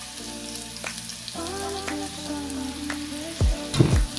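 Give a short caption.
Potato cubes frying in hot duck fat in a cast iron skillet, a steady sizzle, with a metal spatula scraping and clacking against the pan as they are stirred.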